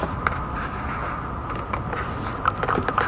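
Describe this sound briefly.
Maltese puppy's claws tapping and scratching on a plastic mesh pee tray: scattered light clicks at irregular moments, over a faint steady hum.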